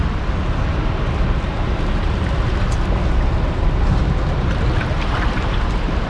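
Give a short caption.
Steady wind buffeting the microphone, mixed with the noise of a fishing boat and the water around it at sea.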